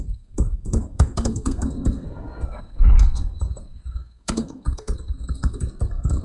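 Typing on a computer keyboard: irregular keystroke clicks as a short line of text is entered, with one duller thump about three seconds in.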